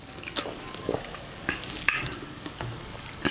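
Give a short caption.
Close-up wet eating sounds of fufu and slimy okra soup eaten by hand: fingers squelching in the soup, lip smacks and chewing, with irregular small clicks against the plate.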